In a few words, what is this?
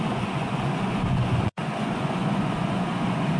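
background noise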